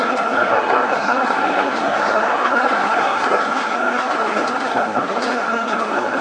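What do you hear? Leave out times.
Melbourne tram running along its street track, a steady rolling noise of steel wheels on rail with a steady high hum over it.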